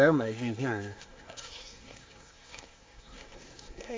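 A person's voice making a brief wavering sound without clear words, lasting about a second at the start, followed by faint background.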